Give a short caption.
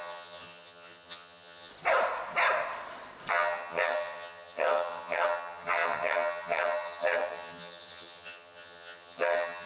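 Pig-hunting dogs barking at a wild pig held at bay.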